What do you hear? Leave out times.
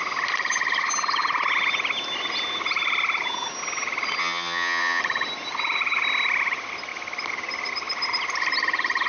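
A chorus of frogs calling, short repeated calls overlapping one another throughout, with thin high bird notes above them.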